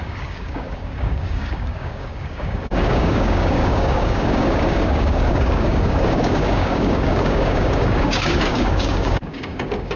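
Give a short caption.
Outboard motor running with the boat under way, under heavy wind noise on the microphone and water rushing past the hull.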